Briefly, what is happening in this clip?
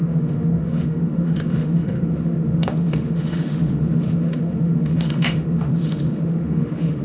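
Scattered small clicks and ticks of hands handling a GEPRC CineLog 35 FPV drone's frame, screws, wires and plastic propellers during repair, over a steady low hum.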